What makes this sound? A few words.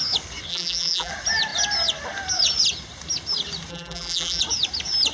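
birds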